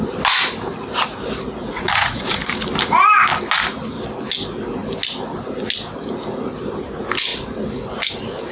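Hard plastic toy guns on a blister-pack card being handled, giving sharp clicks about once a second. A brief pitched sound rises and falls about three seconds in.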